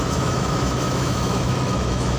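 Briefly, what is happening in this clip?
Steady engine and road noise of a moving vehicle driving through city traffic, with a low hum and a thin steady whine.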